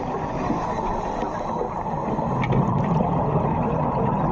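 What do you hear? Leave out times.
Muffled underwater sound through a camera housing: a steady rush of water.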